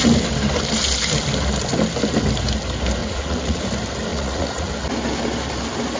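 A thick stream of water gushing into a blue plastic drum and splashing as the drum fills, a steady, unbroken pour.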